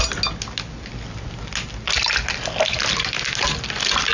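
Sea anemones and their liquid sliding out of a clear plastic container and landing on a plate: wet squelching and splatting with dripping, sparse at first and denser from about halfway through.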